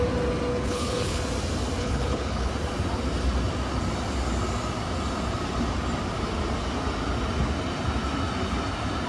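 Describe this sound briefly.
Long freight train of container and tank wagons passing at speed.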